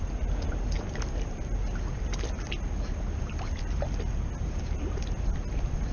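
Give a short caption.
Small waves lapping and splashing against the shoreline rocks, with scattered faint ticks over a low steady rumble.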